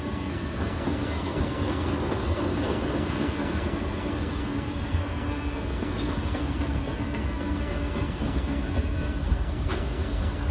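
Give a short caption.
Freight train cars rolling past: a steady rumble of steel wheels on rail, with wheel clicks over the rail joints. The passing cars are tank cars, gondolas and centerbeam flatcars loaded with lumber.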